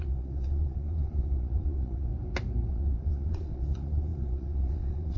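Steady low room hum with a few scattered light clicks, the sharpest about two seconds in.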